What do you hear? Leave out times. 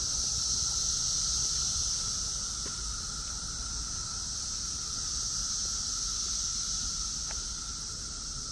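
Dense chorus of Brood X periodical cicadas, a steady unbroken drone with a lower pitched band and a higher hissing band. Low wind rumble on the microphone runs underneath.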